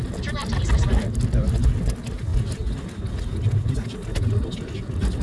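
Low, steady rumble of a moving car's tyres and engine, heard from inside the cabin.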